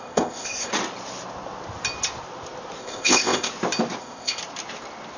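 Irregular light metallic clinks and taps from a kerosene heater's metal wick holder being handled while a new wick is worked onto it, with a quick cluster of knocks about halfway through.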